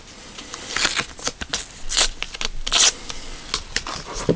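Sticky brown paper being torn by hand and handled, giving a string of short, irregular papery crackles and rips.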